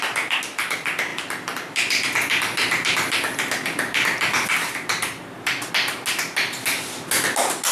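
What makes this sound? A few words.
massage patting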